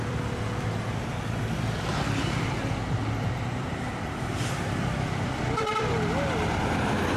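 A Hino intercity bus's diesel engine runs steadily as the bus approaches and passes, with traffic around it. About six seconds in, a horn sounds three short, loud blasts, the loudest thing heard.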